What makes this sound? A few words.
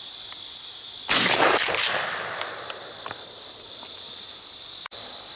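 shotgun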